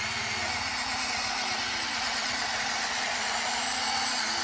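A loud, steady hiss that starts and stops abruptly, over the whine of a Huina RC excavator's electric motors, which slides up and down in pitch as the arm and bucket move.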